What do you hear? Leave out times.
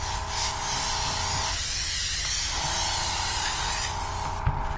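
Trigger airbrush spraying paint at raised air pressure for a general coat. It hisses in repeated bursts with brief breaks as the trigger is pulled and eased.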